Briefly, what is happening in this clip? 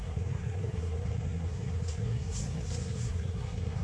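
Side-by-side UTV engine working at low speed as it crawls over rocks.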